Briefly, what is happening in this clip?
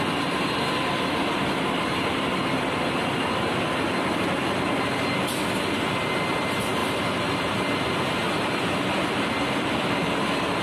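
Ship's engine-room machinery running.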